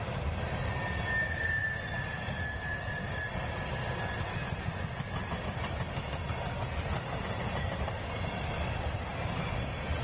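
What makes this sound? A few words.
freight train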